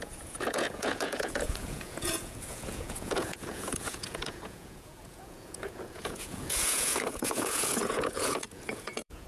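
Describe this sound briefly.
Plastic lidded basket being set down and opened.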